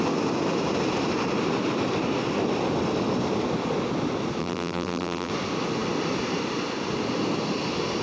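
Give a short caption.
Ocean surf breaking and washing up over a sandy beach.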